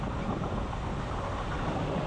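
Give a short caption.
ÖBB class 4024 Talent electric multiple unit running along the track, heard from the driver's cab: a steady rumble of wheels on rail.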